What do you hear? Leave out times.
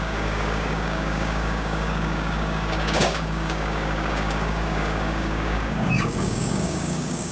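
An engine running steadily throughout.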